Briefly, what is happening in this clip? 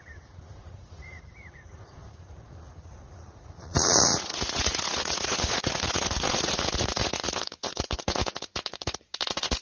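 Diwali firecrackers and spark fountains set off by a burning matchstick chain: dense rapid crackling and popping alternating with spells of rushing hiss from the fountains spraying sparks.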